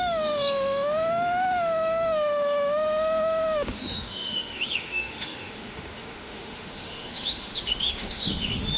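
FPV quadcopter's brushless motors whining, the pitch wavering up and down with the throttle, then cutting off suddenly about four seconds in as the quad sets down. Birds chirp after that.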